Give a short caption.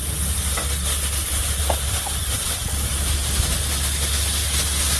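Diced New York strip steak in its wet lime, soy and oil marinade sizzling on the hot steel top of a Blackstone griddle.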